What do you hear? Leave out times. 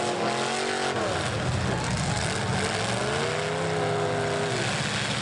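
Demolition derby truck engines revving hard.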